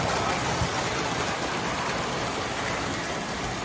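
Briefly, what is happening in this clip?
Standard gauge tinplate electric toy trains running on three-rail track: a steady rumble and clatter of metal wheels on the rails.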